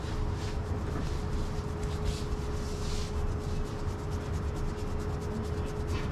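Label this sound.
hair rubbing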